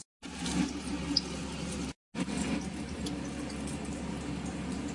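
Egg-soaked bread frying in hot mustard oil in a kadai: a steady sizzle with scattered crackles and one sharp click about one and a half seconds in. The sound cuts out twice, briefly.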